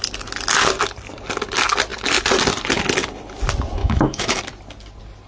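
Baseball trading cards being handled and flicked through by hand: a run of irregular short rustles and snaps that thins out about five seconds in.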